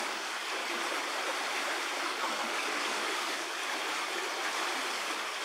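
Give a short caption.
A steady, even rushing noise, like running water, with no separate sounds in it.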